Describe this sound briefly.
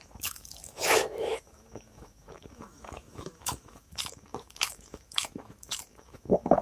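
A person chewing and crunching a mouthful of rice, dal and fried vegetables, eaten by hand, with many small sharp mouth clicks and a few louder bites.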